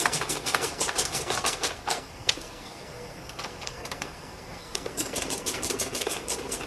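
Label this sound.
ratchet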